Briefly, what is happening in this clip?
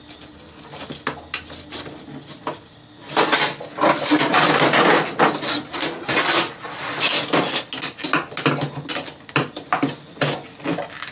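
Irregular clicks, snaps and scraping of plastic and thin metal as an LCD monitor panel is taken apart by hand, a screwdriver prying at the panel's frame. A few longer scraping or tearing stretches come among the clicks.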